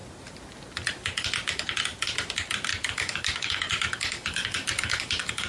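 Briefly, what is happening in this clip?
Continuous typing on a mechanical keyboard.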